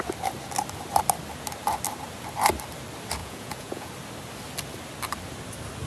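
Large kitchen knife cutting a raw whole chicken apart on a wooden cutting board: a string of irregular sharp clicks and knocks as the blade works through the carcass and strikes the board, the loudest about two and a half seconds in, fewer after the middle.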